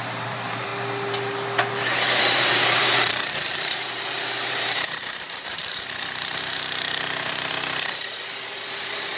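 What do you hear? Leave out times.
Electric demolition hammer with a chisel bit chipping into a concrete slab floor, hammering in long bursts with a few short pauses.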